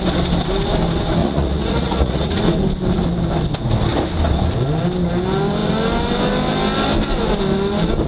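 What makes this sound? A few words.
car engine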